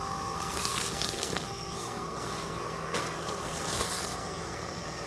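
A 12-volt water pump clicks on and then runs with a steady hum, pumping heated water from a bucket to the shower; a couple of brief hissy surges come through it.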